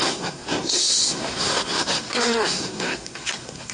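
Small plastic toys handled up close: clicks, knocks and rustling, with one short squeaky sound, slightly falling in pitch, a little over two seconds in.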